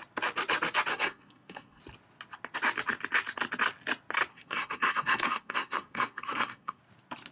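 A Prima paper distressing tool's blade scraped along the edge of patterned paper in quick, repeated short strokes, fraying and shaving the edge. Two runs of strokes, with a pause of about a second and a half between them.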